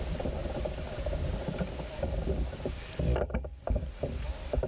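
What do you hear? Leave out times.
Wind rumbling on the microphone of a kayak-mounted camera on calm water.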